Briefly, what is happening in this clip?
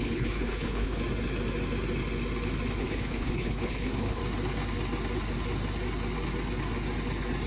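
Bulk feed truck unloading: its engine runs steadily to drive the unloading system, with feed pellets pouring from the delivery pipe into a bin.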